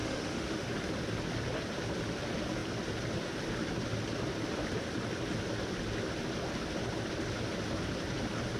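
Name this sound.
river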